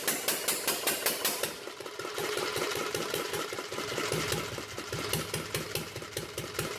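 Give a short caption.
Ruston & Hornsby 1VSH single-cylinder diesel engine running at its first startup, with a rapid, even firing beat.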